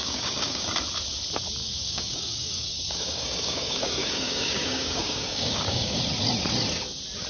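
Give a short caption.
Steady, high-pitched chorus of night insects.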